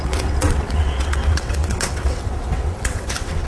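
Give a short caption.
A steady low hum under a scattering of light clicks and clinks.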